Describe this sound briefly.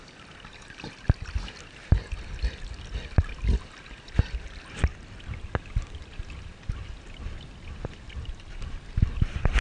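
Pool water sloshing and lapping around a GoPro strapped to a swimming dog, heard from inside the camera's housing, with irregular sharp knocks and splashes.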